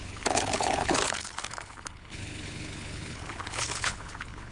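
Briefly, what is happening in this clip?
A car tyre rolling slowly over objects and crushing them, with sharp cracks, snaps and crunches coming in several clusters. A car engine idles steadily and low underneath.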